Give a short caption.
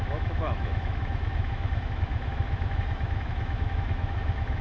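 Motorcycle engine running at low revs while the bike waits in traffic.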